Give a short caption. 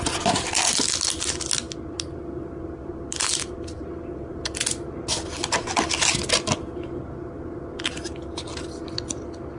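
Cup ramen packaging being torn open and handled: plastic film and the foil-lined lid ripping and peeling in rustling bursts.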